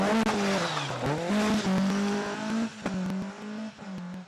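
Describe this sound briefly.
Rally car engines revving hard through tight bends, pitch climbing and dropping again and again with gear changes and lifts off the throttle. The passes are cut together.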